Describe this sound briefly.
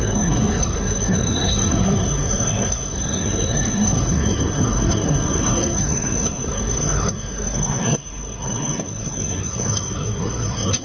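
Several Union Pacific diesel locomotives rolling slowly past with a heavy engine rumble. A high, steady wheel squeal runs over it, with sharp irregular clicks from the wheels on the track.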